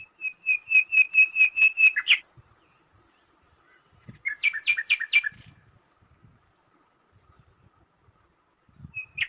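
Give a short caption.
A bird chirping in three short runs of rapid repeated notes.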